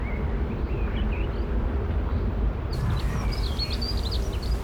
Schönebeck, Essen, Deutschland - essen, schönebeck, train tracks
An den Eisenbahngleisen. Flugzeugüberflug und der Klang vorbeifahrender Züge in der Idylle eines Frühlingsmorgens.
At the railway tracks. A plane passing the sky and the sound of passing by trains.
Projekt - Stadtklang//: Hörorte - topographic field recordings and social ambiences
Essen, Germany, 28 May 2014, ~10:00